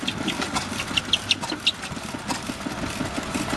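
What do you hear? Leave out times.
Vintage stationary engines running, their exhaust beating in a regular rhythm.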